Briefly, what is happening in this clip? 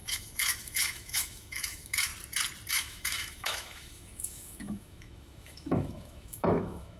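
Hands working a Retsch bead-beater mill after its run: the plastic lid is opened and the tube holder's clamp is unscrewed and removed.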